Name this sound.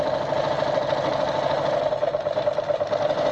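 sewing machine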